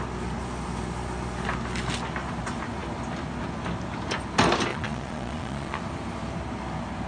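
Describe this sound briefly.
JCB 3DX backhoe loader's diesel engine running steadily as the backhoe digs, with a few short knocks of the bucket working the ground.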